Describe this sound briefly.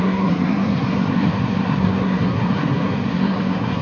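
Car driving at a steady pace, heard from inside the cabin: an even engine and road hum that holds the same pitch throughout.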